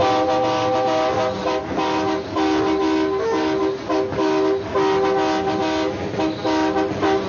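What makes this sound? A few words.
air horn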